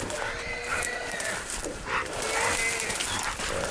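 Hunting hounds baying: two long, drawn-out bays about a second apart, over rustling brush, with a sharp knock near the end.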